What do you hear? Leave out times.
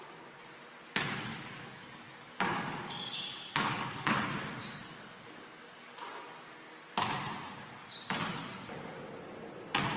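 A basketball striking the rim, backboard and hardwood gym floor during shooting practice. About twenty sharp thuds come at irregular intervals, each echoing in the large hall.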